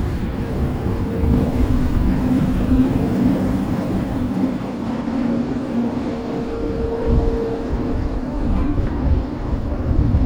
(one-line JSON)
{"title": "Rybí trh, Město, Opava, Czechia - Lešení na kostele ve větru", "date": "2020-08-04 23:32:00", "description": "Aiolská harfa vytvořená z kovového lešení na kostele Nanebevzetí Panny Marie, nahráno v noci a ve větru", "latitude": "49.94", "longitude": "17.90", "altitude": "270", "timezone": "Europe/Prague"}